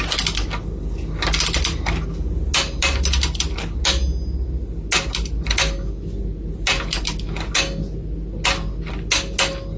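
Click-type torque wrench working on cylinder head bolts during a 30 Nm tightening pass. It makes three quick runs of ratchet clicks in the first few seconds, then single sharp clicks spaced a fraction of a second to about a second apart.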